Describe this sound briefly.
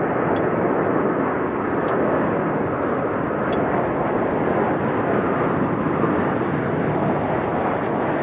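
Airbus A330-300 airliner's jet engines during final approach and landing.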